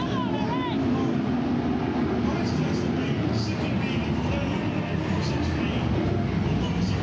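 A pack of BriSCA F1 stock cars racing, their V8 engines running at full power in a loud, steady din.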